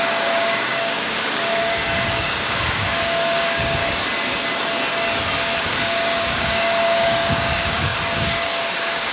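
Steady background hiss with a faint thin whine that comes and goes, and irregular low rumbling from about one and a half seconds in until near the end.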